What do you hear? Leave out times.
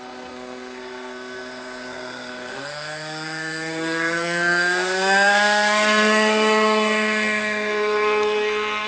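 Thunder Tiger .46 two-stroke glow engine of a radio-controlled model Harmon Rocket III in flight, its pitch rising and falling as the plane climbs, dives and passes.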